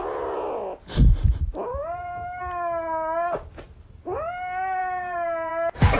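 A kitten yowling: two long drawn-out calls, each rising at the start and then held, the first following a thump about half a second in.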